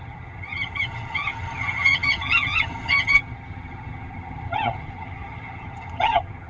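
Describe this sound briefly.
Bird-call recordings played through a BMW X5's Logic 7 car stereo as the CD steps from track to track.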